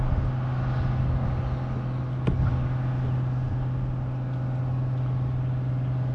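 A steady low hum under an even rushing noise, with one sharp click about two seconds in.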